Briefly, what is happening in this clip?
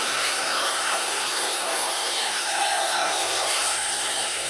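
Handheld angle grinder with a cutting disc slicing through a painted profiled metal roofing sheet. It makes a continuous grinding whine over a harsh hiss, and the pitch drifts slightly as the disc loads in the cut.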